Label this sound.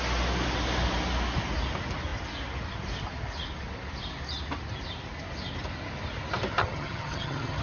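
traffic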